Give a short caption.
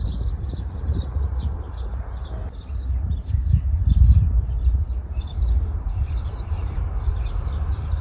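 Small birds chirping in many short calls over a steady low rumble.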